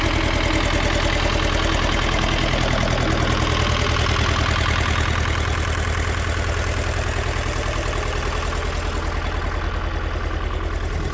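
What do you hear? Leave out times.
Władimirec T-25 tractor's two-cylinder air-cooled diesel idling steadily, just started in the frost.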